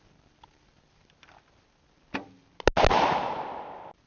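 A bow string snaps on release. About half a second later a Firebird binary exploding target detonates on the arrow's impact with a loud bang, whose boom rolls away for about a second before cutting off.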